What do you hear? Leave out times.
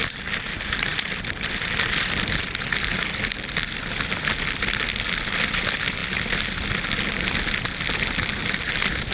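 Salomon cross-country skis gliding fast over packed snow, with a steady rushing hiss of wind buffeting the camera microphone.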